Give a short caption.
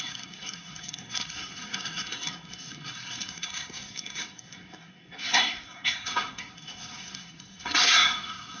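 A plastic sack of earthing powder crackling and rustling as it is handled and tipped into the earth pit, over a faint steady hum.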